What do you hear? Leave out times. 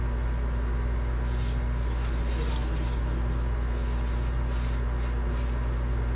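Steady low mechanical hum with several constant tones layered over it, unchanging throughout.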